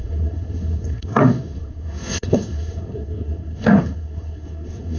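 Cleaver cutting down through a block of tofu and knocking on a wooden chopping board: two sharp knocks about two and a half seconds apart, with a softer knock between them.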